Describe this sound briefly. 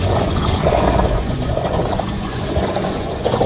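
Seawater sloshing and splashing against a boat's hull in irregular swells, over a steady low rumble.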